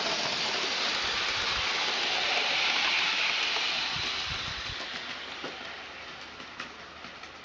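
Live-steam garden-railway model of a Saxon VII K narrow-gauge locomotive passing close with its train of wagons: a steady hiss that is loudest about two and a half seconds in and fades as the train moves away, with a few sharp clicks near the end.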